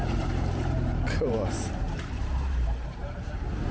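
Small cargo motorboat's engine running at low speed, a steady low hum as the boat passes close by.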